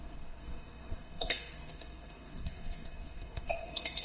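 Computer mouse buttons clicking, a quick irregular run of sharp clicks starting about one and a half seconds in, over a faint steady hum.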